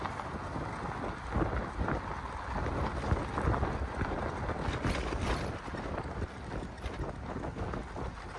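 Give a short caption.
Wind buffeting the microphone over the rumble of a vehicle driving on a gravel track.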